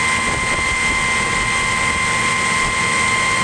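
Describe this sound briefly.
Elco 50 HP electric outboard motor running at high speed, a steady whine of several tones that rises slowly in pitch, over the rush of water and wind as the jon boat planes.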